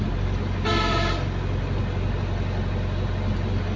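Caterpillar excavator's diesel engine running steadily under load as the boom and bucket work, heard from inside the cab. A vehicle horn honks once, for about half a second, about a second in.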